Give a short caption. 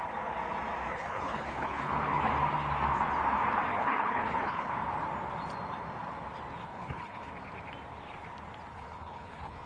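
A football ground hushed for a minute's silence.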